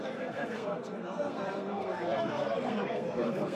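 A crowd of men talking over one another, many voices at once with no single voice standing out.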